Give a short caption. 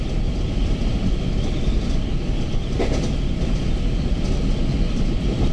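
Indian Railways train running along the track, a steady loud rumble and rattle with scattered sharp clicks from the wheels on the rails.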